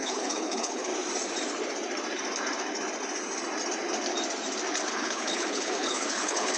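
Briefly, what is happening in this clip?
Ride-on miniature railway train running along its track, heard from on board: a steady rumble of wheels on rail with a few faint clicks.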